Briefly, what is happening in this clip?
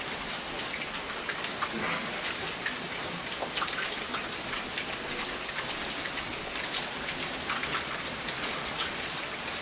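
Heavy rain falling steadily, with many small drop ticks.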